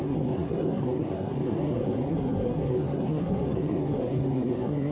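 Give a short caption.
Propane forge burner running, a loud, steady rushing noise with no breaks.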